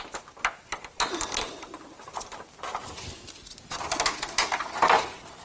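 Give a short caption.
Scattered light plastic clicks and knocks as retaining clips are pressed onto a plastic pickup grille and the grille is handled.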